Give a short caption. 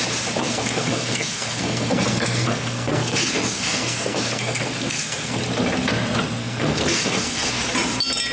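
Automated dial-table assembly machine for bolt, grommet, washer and nut parts running in production: a constant clatter of quick clicks and knocks from its grippers and parts over a steady low hum.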